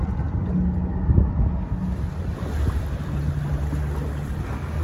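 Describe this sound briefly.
25-foot Dorado bay boat under way, its 400 Mercury outboard humming steadily beneath the rush of spray off the hull and wind buffeting the microphone.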